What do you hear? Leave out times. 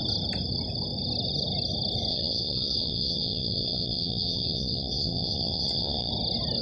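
Steady, high-pitched insect drone, fast pulsing and unbroken, over a low outdoor background hiss.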